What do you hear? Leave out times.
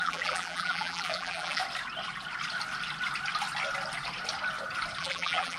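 Water trickling steadily as a pool drains into an unclogged culvert.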